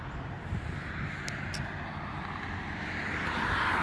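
A car approaching on the road, its tyre hiss growing louder toward the end over a low traffic rumble.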